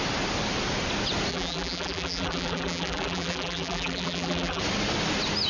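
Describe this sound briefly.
Forest ambience.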